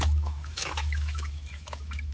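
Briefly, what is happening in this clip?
A hoe chopping and scraping into wet clay, with muddy water splashing and trickling in the dug hole. Scattered sharp knocks come throughout.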